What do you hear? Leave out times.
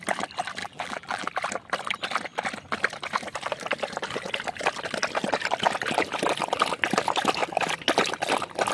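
Water poured steadily from a plastic jug into a metal dog bowl.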